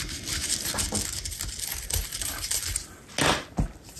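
Steel wire brush pen scrubbing rust off the metal contact on an HO-scale locomotive truck, a faint scratchy rasping. About three seconds in, a sharp clack and a lighter second knock as the pen is set down on the tabletop.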